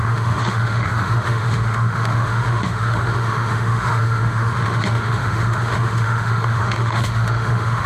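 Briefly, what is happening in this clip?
Dishwasher running mid-wash, heard from inside the tub: the wash pump's steady low hum under the constant rush of water spraying over the dishes and racks, with scattered sharp ticks of spray striking them.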